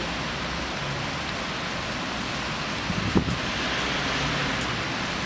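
Steady hiss of rain and wet-road traffic, with a bus engine running low underneath. A single short knock about three and a half seconds in.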